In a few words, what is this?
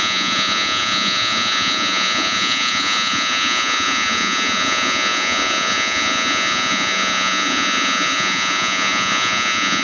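milling machine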